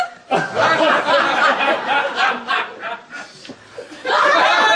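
People laughing on set: giggling and chuckling in short broken bursts, opening with a high rising squeal and swelling into a louder burst of laughter near the end.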